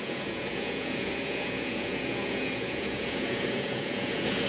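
Drill-bit grinder's cup wheel running with a steady motor hum while the tip of a 10 mm drill is ground against it. A thin high whine from the wheel contact lasts for the first two to three seconds, then fades. This is the grinding of the primary relief facet of a four-facet point.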